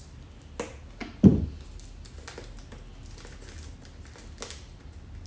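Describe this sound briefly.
Scissors snipping at a cardboard product box's seal with scattered sharp clicks.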